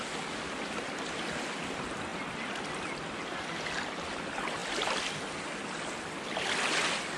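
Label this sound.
waves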